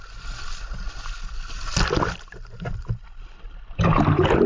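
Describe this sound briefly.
Seawater sloshing and splashing around a camera held at the water's surface.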